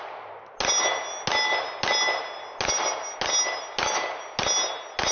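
Smith & Wesson M&P9 Compact 2.0 9mm pistol firing nine shots at a steady pace, nearly two a second after the first. Each shot is followed by the ring of a steel plate target being hit.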